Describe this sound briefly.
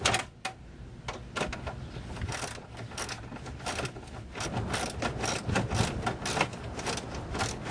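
Ratchet on a 10 mm socket wrench clicking in quick runs as it backs out a screw that holds the DVD player unit in place.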